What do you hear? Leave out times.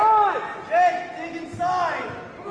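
Several people shouting, their raised voices overlapping and echoing in a gymnasium, with words not made out.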